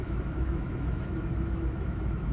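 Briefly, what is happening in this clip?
Canal tour boat's engine running steadily, a deep, even sound with no breaks, heard from aboard the boat.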